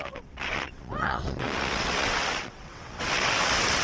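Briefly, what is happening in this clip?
Loud, steady wind noise on the microphone during a tandem parachute descent under an open canopy.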